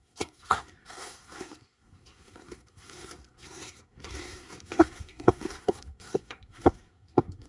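Handfuls of stripped hemlock bark gathered off the ground and put into a metal stock pot: rustling and crackling with repeated sharp knocks as the pieces land in the pot, dying away about a second before the end.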